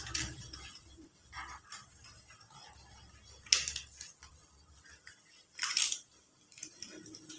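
Banana leaf crackling as it is folded by hand into a packet: a few short, crisp rustles, the loudest about three and a half and five and a half seconds in.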